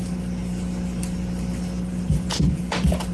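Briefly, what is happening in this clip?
Steady low electrical hum, with a few light clicks and taps from small parts being handled while O-rings are greased.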